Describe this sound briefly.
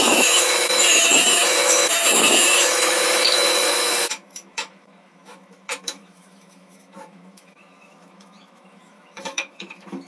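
Electric drill mounted horizontally as a slot mortiser, its 12 mm bit running with a steady whine while a wooden rail is pushed against it and slid along to cut a slot mortise, with a rough rasping of the bit chewing wood.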